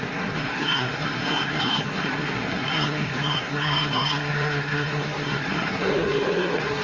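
Telephone keypad beeping as a number is dialed: three short beeps, then after a pause five more, followed by a brief two-note ringing tone on the line, over a steady background hum.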